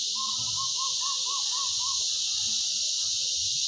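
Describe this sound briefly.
Steady high-pitched drone of insects in chorus.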